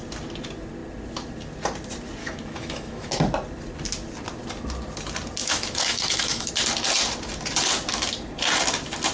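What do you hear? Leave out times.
Foil trading-card pack wrappers being torn open and crinkled by hand, with cards handled on a table.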